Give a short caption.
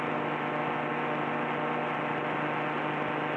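A steady electrical hum and buzz on the helicopter's intercom audio: one unchanging low tone with many overtones. The crew put it down to interference coming from the radio.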